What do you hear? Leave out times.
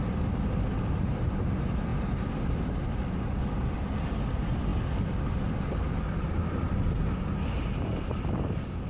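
Steady rumble of a car's road and engine noise heard from inside the cabin while driving.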